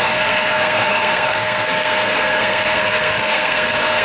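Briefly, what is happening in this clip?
HO scale model freight cars rolling past on the track: a steady rolling rattle of small metal wheels on rail, with scattered faint clicks and a steady high whine.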